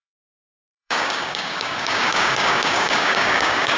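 Audience applause that starts about a second in, with sharp claps at a steady pace of about four a second.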